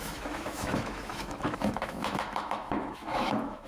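Cardboard LEGO set box being handled and opened. It rubs and slides at first, then gives a quick run of sharp snaps and taps as it is turned over and its end flap is torn open.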